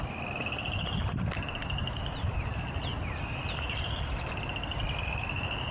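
A chorus of frogs giving short, slightly rising pulsed trills, about one a second, with a few falling chirps among them. There is a low rumble underneath and a single knock about a second in.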